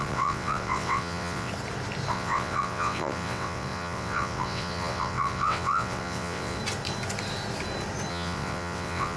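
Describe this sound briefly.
Puppies whimpering: clusters of short high-pitched squeaks.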